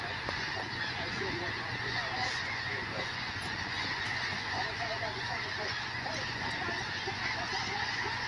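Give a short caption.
A huge flock of snow geese calling overhead: a dense, unbroken din of many overlapping honking calls, with a steady low hum underneath.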